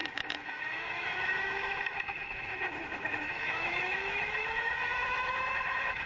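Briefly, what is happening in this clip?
Electric go-kart's motor whining at speed. Its pitch drops and climbs back several times as the kart slows and accelerates, over a steadier high whine.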